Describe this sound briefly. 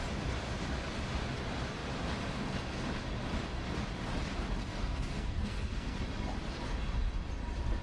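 Freight train cars rolling past close by, wheels clicking over the rail joints over a steady low rumble.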